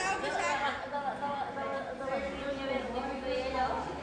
Porto, Portugal - People waiting at funicular
People waiting at funicular, near Ponte Luis, Porto, Portugal, Zoom H6